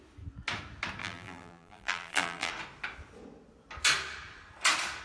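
Metal clangs from a steel grill gate being worked: about six sharp bangs, each ringing briefly. The two loudest come in the last second and a half.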